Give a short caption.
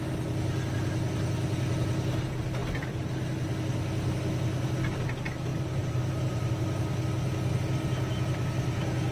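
Ashok Leyland ten-tyre goods truck's diesel engine running steadily on the road, a constant low hum with a faint high whine over it.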